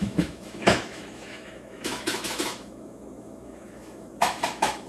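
Scattered light clicks and knocks of small household objects being handled: a sharp knock about a second in, a few more around two seconds, and a quick run of three near the end, over a faint room hum.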